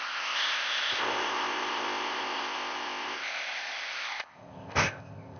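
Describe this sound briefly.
DeWalt 20V Max cordless rotary hammer drilling into a concrete block wall.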